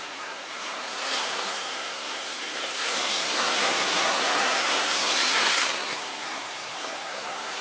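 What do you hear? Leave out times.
Sea surf breaking and washing over shoreline rocks.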